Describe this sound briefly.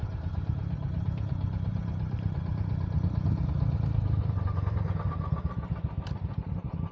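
Motorcycle engine running steadily, a continuous low pulsing rumble.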